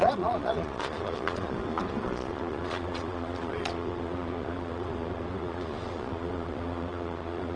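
A steady low mechanical hum with a faint steady tone runs throughout at an even level, like an engine or machinery running nearby. A few light, sharp clicks sound over it in the first half.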